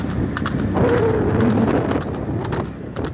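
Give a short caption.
Hooves of a galloping water buffalo beating quickly on an asphalt road as it pulls a light racing cart.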